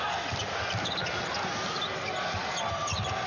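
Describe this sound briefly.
Basketball being dribbled on a hardwood court, with sneakers squeaking now and then, over steady arena crowd noise.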